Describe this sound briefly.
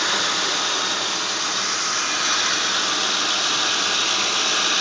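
A 2003 Mercury Grand Marquis 4.6-litre single-cam V8 running, with a steady high-pitched whine or whistle from the front accessory drive belt and pulleys.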